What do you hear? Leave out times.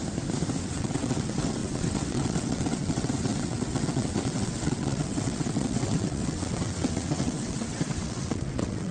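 A dense, continuous barrage of fireworks and firecrackers: rapid crackling bangs packed one on another over a steady low rumble.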